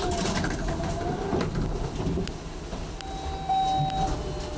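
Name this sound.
tram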